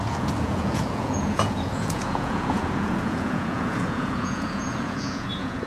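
Outdoor ambience: a steady low rumble and hiss, with a few short high bird chirps and several sharp clicks in the first two seconds.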